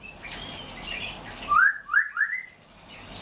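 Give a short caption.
Several caged finches chirping and calling.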